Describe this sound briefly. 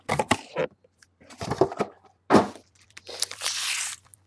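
Plastic wrapping and cardboard of a sealed box of football trading cards being torn open and handled, crackling and rustling in irregular bursts.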